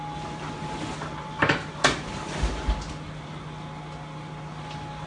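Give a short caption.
Non-stick cooking spray hissing from an aerosol can in a series of short squirts, with a few knocks, over the steady hum of the inflatable costume's blower fan.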